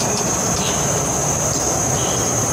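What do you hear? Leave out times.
A steady, high insect trill runs throughout.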